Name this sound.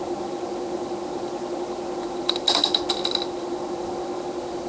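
plastic casing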